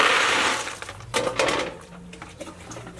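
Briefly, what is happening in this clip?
Freshwater snails being scrubbed by hand in a plastic bowl of water, their shells clattering and clicking against each other amid sloshing water.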